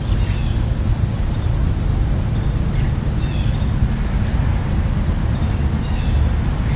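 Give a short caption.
House sparrows giving short, scattered chirps while feeding, over a steady high-pitched insect drone and a low rumble.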